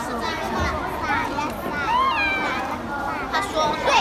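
Several children's voices talking over one another, high-pitched and overlapping, with no one voice standing out.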